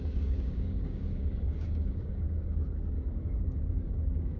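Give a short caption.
Car cabin noise while driving: a steady low engine and road rumble.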